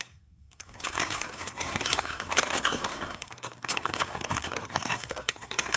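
A crinkly plastic snack bag of puffed corn snacks being handled and tipped out, with the pieces clattering into a small bowl. It starts about a second in, a dense crackle full of small clicks.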